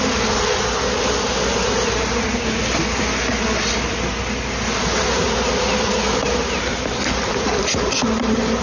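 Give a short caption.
A crowd of honeybees buzzing around the mini mating nucs, a steady drone throughout, with scattered short clicks and knocks over it.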